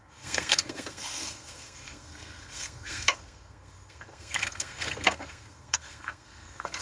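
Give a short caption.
Scattered clicks, light knocks and short scrapes of hands and tools working in a car's engine bay, irregular and unrhythmic.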